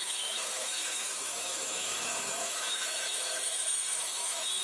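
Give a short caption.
Small handheld electric circular saw cutting lengthwise through a plastic drum with a steady high-pitched whine and hiss.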